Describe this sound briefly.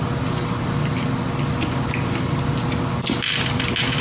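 A person chewing a bite of fried green tomato.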